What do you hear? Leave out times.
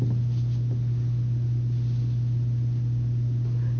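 A steady low hum.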